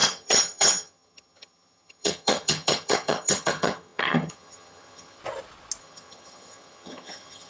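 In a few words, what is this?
hammer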